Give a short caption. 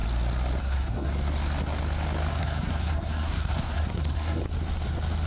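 Single-engine propeller plane, a 1997 Maule, running at low taxi power on the grass.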